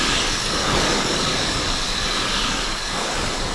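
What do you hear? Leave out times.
Kyosho Blizzard RC snowcat's electric motor and tracks running as it drives over snow.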